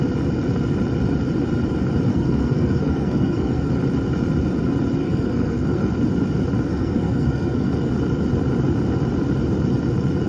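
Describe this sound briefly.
Steady low rumble from a stoppered flask of water being heated as a model geyser; the water is still calm, short of eruption.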